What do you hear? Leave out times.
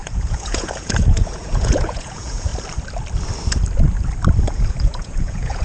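Shallow seawater sloshing and lapping against rocks, with wind buffeting the microphone in uneven low gusts. A few short clicks and knocks come through on top.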